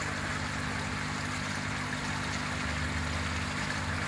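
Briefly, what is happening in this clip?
Steady running, trickling water with a constant low hum underneath.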